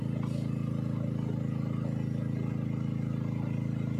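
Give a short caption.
An engine aboard a squid-fishing boat running steadily with an even, unchanging drone.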